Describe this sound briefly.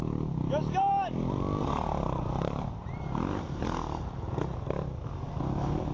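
Off-road racing motorcycles revving and passing on a dirt trail, several engines overlapping, their pitch rising and falling as riders work the throttle.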